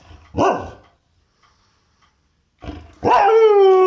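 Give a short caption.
A dog howling to be taken out for a walk.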